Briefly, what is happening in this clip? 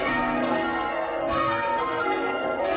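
A ring of six church bells, tenor 9 cwt in A♭, rung full circle in change ringing and heard close up in the bell chamber.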